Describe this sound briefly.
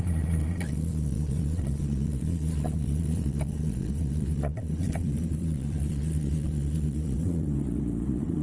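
Motorcycle engine running steadily with wind rush while riding.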